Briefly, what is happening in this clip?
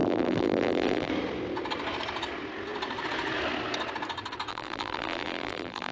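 Metal clanking and knocking as steel tool parts are handled and clamped on a lathe toolpost.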